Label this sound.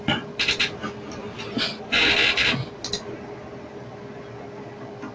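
computer clicks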